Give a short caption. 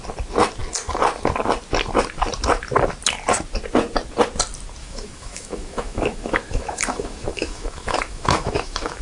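Close-miked eating of pastry desserts: a continuous run of biting, small crunches and chewing clicks.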